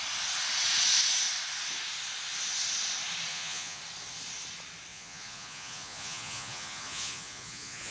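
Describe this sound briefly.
Twin rear-mounted jet engines of a Gulfstream-type business jet running at taxi power.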